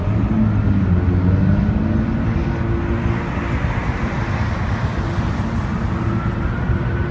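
Cars driving past on a city street, two passing close, over the steady low rumble of a freight train of covered hopper cars rolling along an elevated line.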